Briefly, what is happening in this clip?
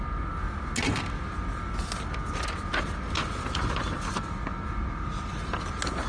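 Plastic dashboard end cover over a Saab 9-3's instrument-panel fuse box being unclipped and pulled off.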